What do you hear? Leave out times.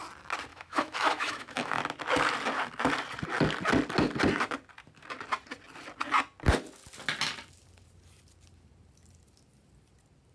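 Hands squeezing and rubbing a filled rubber balloon: a busy run of crackles, clicks and rubber squeaks.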